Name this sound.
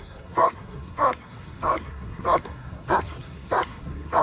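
dog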